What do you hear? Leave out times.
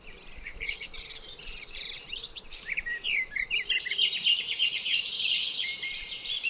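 A dense chorus of small birds chirping and twittering without pause.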